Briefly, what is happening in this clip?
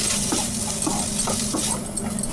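Wooden spatula stirring and scraping a paneer and vegetable masala stuffing around a nonstick kadai, with irregular light taps and scrapes over a faint steady sizzle of frying.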